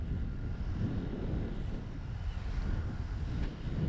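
Wind buffeting the microphone of a camera on a moving motorcycle: a loud, steady low rumble, with the motorcycle running underneath it.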